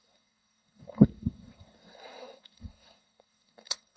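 Close-miked swallowing of a mouthful of drink: a loud gulp about a second in, a smaller second swallow, then a breath out. A soft knock and a sharp click follow near the end.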